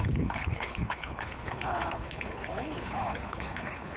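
Spectators' voices calling out and chatting, with a few sharp short clicks, over a low rumble of wind on the microphone that is loudest in the first half second.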